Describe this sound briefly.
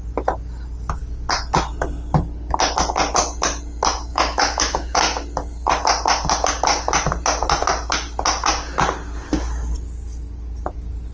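Silicone pop-it fidget toy, its bubbles pressed through one by one by fingers.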